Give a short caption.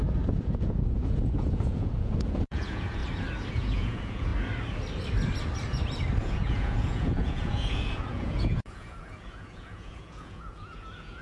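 Wind on the microphone over the rumble of a moving passenger train at an open coach door.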